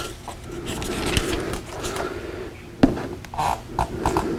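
Rustling and handling of a Bible's thin pages on a wooden lectern as he looks up a verse, with a sharp knock about three seconds in.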